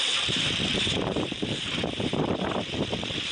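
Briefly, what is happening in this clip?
Wind buffeting the microphone and water rushing past the hull of a sailing yacht under way, an uneven, gusting hiss.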